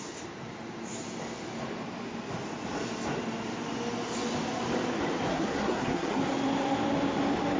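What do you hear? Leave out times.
Seibu 4000 series electric train pulling out of a station and gathering speed.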